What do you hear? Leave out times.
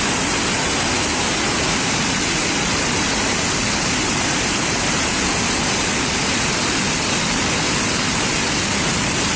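Many firecrackers bursting at once in a fire, a dense, steady crackle with no break.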